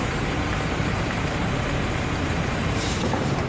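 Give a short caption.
Steady outdoor urban background noise, like distant road traffic.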